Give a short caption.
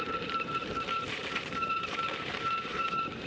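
Steady rush of wind and rolling noise from a moving ride.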